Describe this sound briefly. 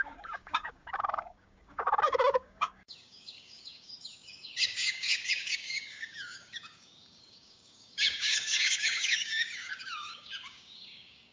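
A tom turkey gobbling again and again.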